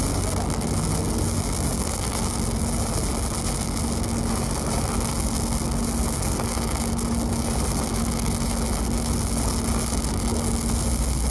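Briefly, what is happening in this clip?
Steel being arc welded: the steady hiss of the welding arc over a constant low hum.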